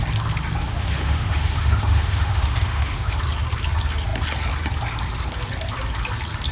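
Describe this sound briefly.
Water running steadily into a shallow tank of eels, a continuous gushing flow with no breaks.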